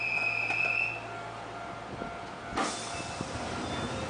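Door-closing warning buzzer of a standing Enshu Railway electric train: a steady high beep lasting about a second, over a low hum. About three seconds in comes a sharp thud with a short hiss, as the doors shut.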